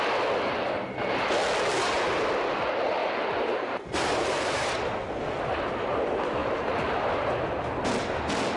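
Mi-24 Hind helicopters firing salvos of unguided rockets from their pods: a loud, continuous rushing roar of launches, broken by two short gaps. Near the end it turns into a rapid run of separate cracks, about four or five a second.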